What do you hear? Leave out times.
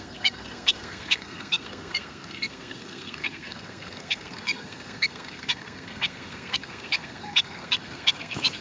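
Pied avocet calls.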